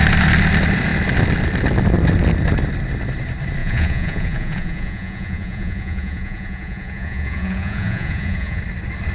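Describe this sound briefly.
Motorcycle engine running on the move, heard from a camera mounted on the bike.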